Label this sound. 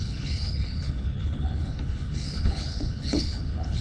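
hand rubbing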